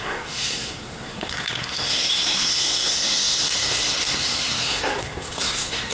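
Metal handcuffs being unlocked and taken off a wrist: two sharp metal clicks about one and a half seconds in, then a few seconds of high, rasping metal as the cuff is worked open and slid off.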